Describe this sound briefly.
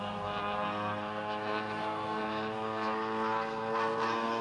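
Giant-scale radio-controlled warbird model's engine and propeller droning in flight. It grows louder and slightly higher as the plane comes in.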